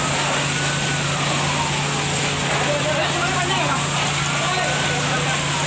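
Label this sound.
siren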